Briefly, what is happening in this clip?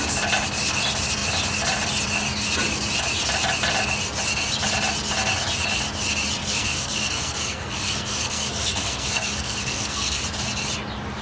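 A steel knife blade being stroked quickly back and forth on a wet sharpening stone, a continuous scratchy grinding as the single bevel of a cheap chisel-ground blade is sharpened.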